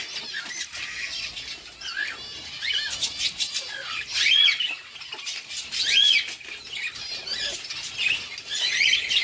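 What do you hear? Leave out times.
A flock of lovebirds chattering non-stop with overlapping high, shrill chirps and squawks, with bursts of wing flapping.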